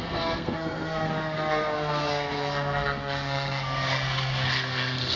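Single-engine propeller aerobatic plane flying past, its engine and propeller drone falling slowly and steadily in pitch.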